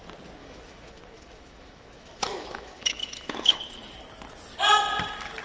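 Tennis ball bounced on a hard court before a serve: a few sharp knocks between two and three and a half seconds in. Near the end a single high voice calls out for about a second.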